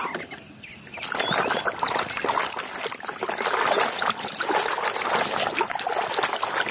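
Muddy water sloshing and splashing in a plastic tub as a plastic toy truck is scrubbed and swished through it by hand. It starts about a second in, with small knocks of plastic against plastic.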